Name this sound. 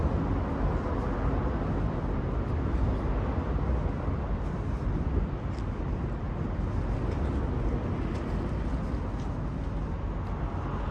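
road traffic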